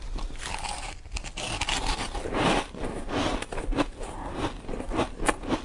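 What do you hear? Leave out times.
Metal spoon scraping and scooping through a tray of soft freezer frost, with crunchy bites and chewing of the frost picked up close on clip-on microphones.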